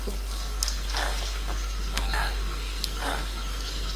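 A string of short, soft lemur calls, one every half second to a second, against quiet forest background.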